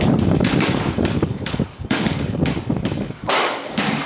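Several gunshots from other shooters' rifles, sharp reports a second or less apart with a short echo after each. The loudest comes about three and a half seconds in.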